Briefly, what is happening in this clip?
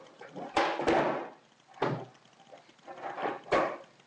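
Skateboard on concrete: wheels rolling, with about eight sharp clacks as the tail pops and the board slaps down on trick attempts.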